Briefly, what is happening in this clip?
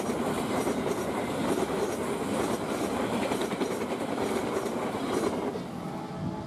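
Indonesian diesel-electric locomotive running long hood forward, with its passenger coaches rolling past and the wheels clattering over the rail joints.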